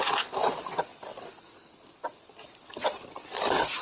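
Cardboard box packaging handled and opened by hand: scattered light rustles and taps, quiet for about two seconds in the middle apart from one click.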